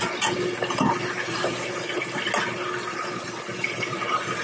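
Breaded chopped steak patties sizzling in hot oil in a steel frying pan, a steady low hiss. A few sharp clicks of metal tongs against the pan, the loudest about a second in.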